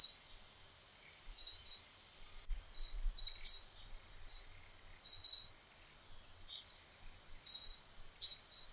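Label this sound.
bird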